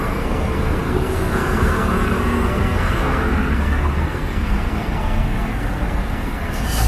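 Street traffic noise: a steady low rumble of cars and scooters passing on the road alongside. Near the end there is a short hiss along with a swell of engine rumble.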